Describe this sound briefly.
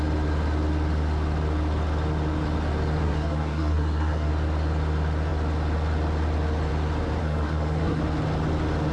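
Cub light aircraft's piston engine and propeller running, heard close up from the cowling.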